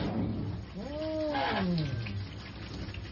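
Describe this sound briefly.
Water from a hand-held shower head splashing over a cat in a stainless steel sink.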